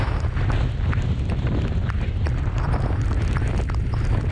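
Strong storm wind buffeting the microphone in a heavy, unbroken rumble, with frequent sharp ticks of raindrops striking the camera.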